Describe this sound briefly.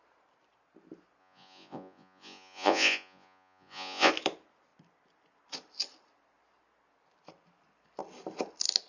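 Small kitchen knife cutting peeled raw potatoes on a plastic cutting board.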